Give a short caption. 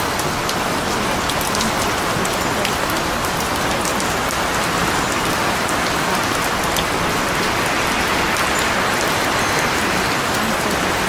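Steady rain, an even hiss with scattered light drop ticks.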